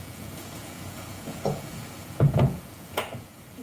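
Metal fork and tableware knocking on a ceramic plate at a wooden table: a few scattered knocks, the loudest a dull double thump about two and a half seconds in, then a sharp clink.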